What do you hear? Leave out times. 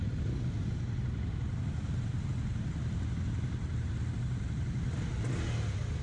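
Motorcycle engines running while riding in a group, a steady low rumble with wind rush on the microphone.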